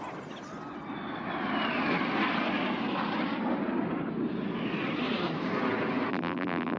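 Jet aircraft passing low overhead in a display formation: a loud rushing jet noise that swells about one and a half seconds in, with whining tones sliding in pitch as the jets go by.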